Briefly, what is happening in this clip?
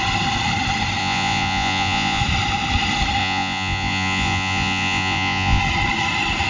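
Steam hissing steadily and loudly around an 1890–1900 Atlas automatic steam engine under steam, with a few steady whistling tones in the hiss and an irregular low rumble beneath.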